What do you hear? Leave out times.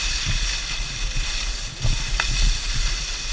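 Skis scraping and hissing over hard-packed snow during a descent, with wind rumbling on the microphone.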